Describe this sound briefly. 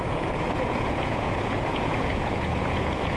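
Steady hiss of rain and of tyres rolling over a wet, flooded street, with a low rumble underneath.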